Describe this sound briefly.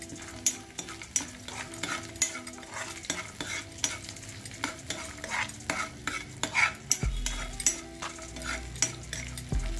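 Cashew nuts frying in ghee in a black iron kadai, sizzling steadily, while a spatula stirs them, scraping and clicking against the pan many times.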